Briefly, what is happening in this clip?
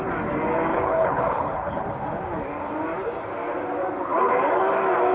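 Drift cars' engines revving hard up and down as they slide through the course, with tyres squealing.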